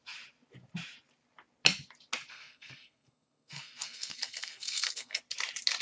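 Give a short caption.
Trading card packs being torn open and the cards handled, with crinkling wrappers and cards sliding and flicking against each other. It comes in a few spells of dense rustling, with scattered sharp clicks between.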